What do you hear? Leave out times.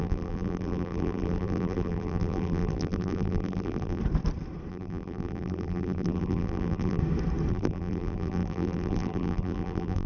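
Steady wind rush buffeting the microphone of a camera riding on a racing bicycle.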